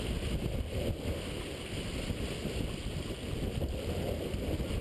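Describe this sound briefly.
Strong wind buffeting the microphone, steady throughout, over water rushing and splashing along the hull of a sailboat heeled and moving fast under sail.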